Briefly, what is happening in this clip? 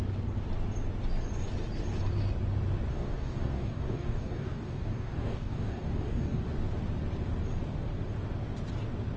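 Truck driving in traffic: a steady low engine and road rumble.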